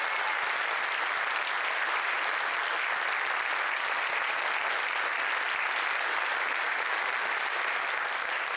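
Audience applauding steadily, a dense even clapping that fades out in the last second or so.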